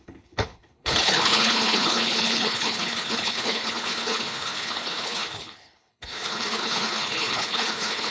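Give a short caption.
Electric kitchen blender grinding mango sour.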